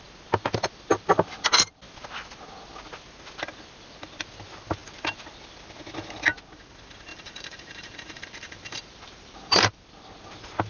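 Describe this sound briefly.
Irregular metallic clinks and knocks of hand tools and small engine parts being handled during a scooter engine teardown, with a few sharper knocks among the lighter clicks.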